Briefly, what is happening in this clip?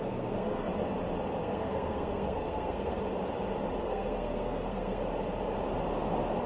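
Heard from inside the cab of a moving pickup truck: steady engine and road noise.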